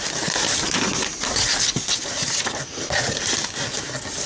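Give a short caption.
Cardboard shipping box being unpacked by hand: a paper sheet and plastic wrapping rustling and crinkling, with irregular light taps and knocks from the box flaps.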